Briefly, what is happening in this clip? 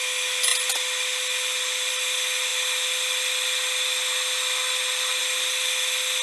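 Heat gun switched on for a moment, off.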